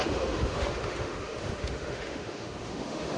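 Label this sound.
ocean waves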